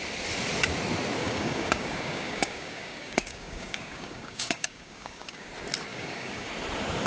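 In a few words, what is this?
ocean waves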